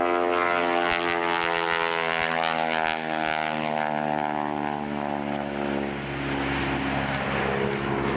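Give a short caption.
Aerobatic biplane's piston engine and propeller running hard through a display routine, a steady drone whose pitch falls and rises several times as the plane climbs, dives and passes.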